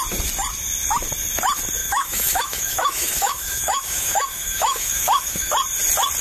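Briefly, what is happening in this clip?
White-breasted waterhen (ruak-ruak) calls.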